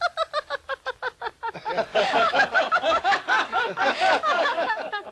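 People laughing. One high-pitched voice laughs in quick 'ha-ha-ha' bursts, about six a second, and about one and a half seconds in several voices join, laughing together before stopping near the end.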